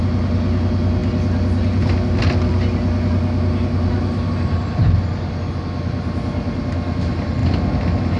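Interior running noise of an Alexander Dennis Enviro400 double-decker bus on the move: a steady low drive hum with road noise, heard from inside the cabin. A single low thump of a bump comes about five seconds in.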